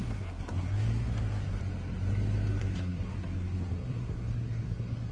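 Lifted Chevrolet Tahoe's V8 engine running at low revs as the truck pulls away, a steady deep exhaust note that swells a little about half a second in.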